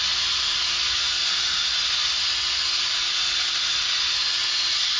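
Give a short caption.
Cordless variable-speed drill spinning a foam polishing pad against a plastic headlight lens, a steady hissing whine with one constant tone.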